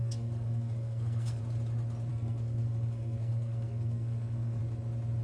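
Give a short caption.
Steady low electric hum of a small appliance motor.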